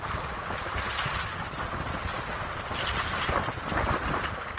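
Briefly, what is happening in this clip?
Wind rushing over the microphone during a downhill ski run, with skis hissing and scraping over packed, groomed snow.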